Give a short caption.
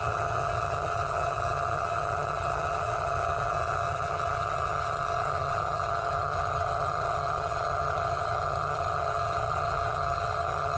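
Heyner Big Air 40L 12V portable tyre compressor running steadily under load, its piston pump pulsing quickly and evenly as it pushes a van tyre toward 3.5 bar (50 psi).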